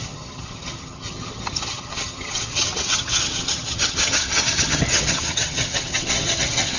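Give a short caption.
Whitetail deer walking through dry fallen leaves.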